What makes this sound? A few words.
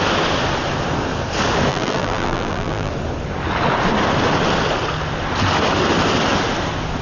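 ocean waves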